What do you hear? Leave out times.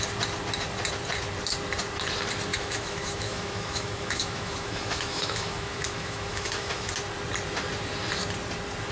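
Fingertips kneading a small lump of powder-and-water toy dough in a small plastic cup.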